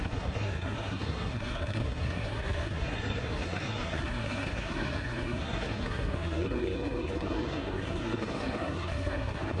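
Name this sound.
freight train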